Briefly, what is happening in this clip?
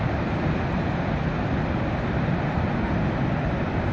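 Steady roar of Niagara Falls' rushing water.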